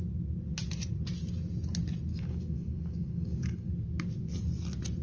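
Trading cards and a plastic top loader being handled: scattered light clicks and rustles over a steady low hum.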